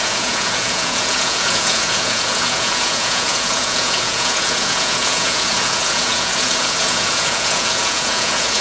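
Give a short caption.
Chicken karahi gravy sizzling and bubbling in a pan over a gas flame, a steady hiss, with a faint steady hum beneath it.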